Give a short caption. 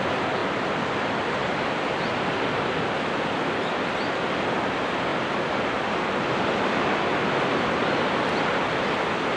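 Surf on a calm Pacific Ocean washing over and around a rocky outcrop.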